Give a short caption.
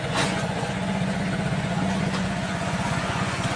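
Small motorcycle engine running steadily as it pulls a passenger sidecar taxi along a street, heard from the passenger seat close behind the rider.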